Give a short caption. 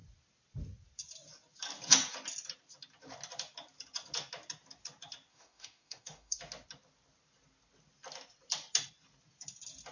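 Small metal parts and tools being handled during electrical work: irregular clicks, taps and light rattles.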